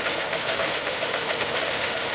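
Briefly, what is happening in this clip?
Bandsaw running while a hand-held steel lathe tool bit is pressed against its moving blade to slit it lengthwise, a loud, steady metal-on-metal grinding scrape.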